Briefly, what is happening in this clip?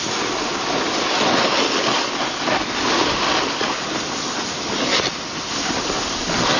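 Snowboard sliding and scraping over packed snow during a run, a steady rough rushing that swells and eases with the turns, mixed with wind on the microphone.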